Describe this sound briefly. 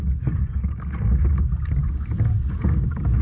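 Sea water slapping and sloshing against a surf kayak's plastic hull in choppy water, in many irregular splashes over a heavy, steady low buffeting on the microphone.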